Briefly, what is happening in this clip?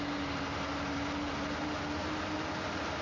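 A state-transport bus's diesel engine running steadily under way, heard from inside the driver's cab.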